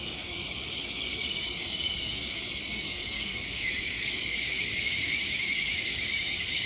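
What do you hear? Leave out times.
N700S Shinkansen train braking to a stop: a high-pitched brake squeal over the low rumble of the slowing train.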